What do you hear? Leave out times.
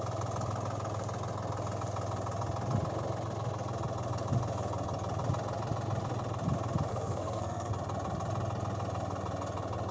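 Tractor engine running steadily at a low idle-like pace, with a few short low thumps.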